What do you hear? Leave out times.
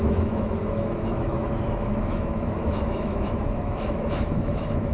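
Edinburgh tram (CAF Urbos 3) pulling away from a stop and running along the line, heard from inside the car: a steady low rumble of wheels on rail, a motor hum that shifts in pitch, and occasional clicks.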